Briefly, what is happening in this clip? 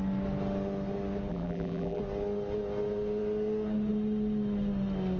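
Renault Clio RS engine heard from inside the cabin, running hard at high revs with the pitch held mostly steady.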